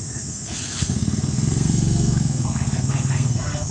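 A passing motor engine: a low, pulsing engine sound that builds from about a second in, is loudest around the middle and fades away near the end.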